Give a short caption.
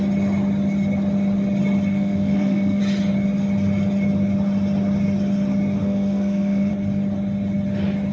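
Steady machinery hum with a strong low tone and a fainter higher tone, from electric-motor driven equipment running.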